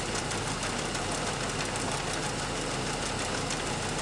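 1966 LeBlond 1610 Servo Shift heavy-duty engine lathe running under its 20 HP motor drive: a loud, steady mechanical hum and whir with a low drone, unchanging throughout.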